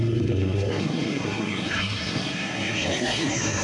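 Motorcycle engine running steadily while riding through city traffic, its hum loudest in the first second and then easing off into general road noise.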